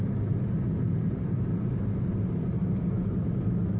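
Steady road and engine noise inside a moving car's cabin, an even low drone.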